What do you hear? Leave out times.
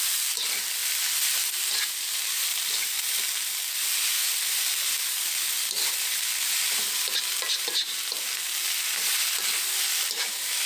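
Broccoli, cauliflower and carrot sizzling as they are stir-fried in a wok, a spatula tossing them, with scattered scrapes and taps of the spatula against the pan.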